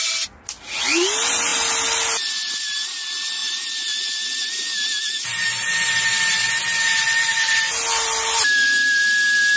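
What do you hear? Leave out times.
Handheld electric power tool running at steady speed with an abrasive brush scouring aluminium angle-grinder housing parts: a steady motor whine over a hiss of abrasion.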